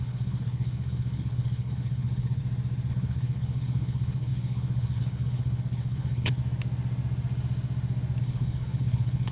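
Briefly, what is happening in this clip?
Steady low hum of an idling vehicle engine.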